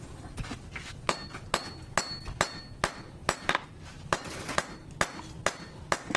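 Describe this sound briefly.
Blacksmith's hand hammer striking a red-hot steel tine of a multi-hook fishing hook on a small steel anvil, forging it to shape.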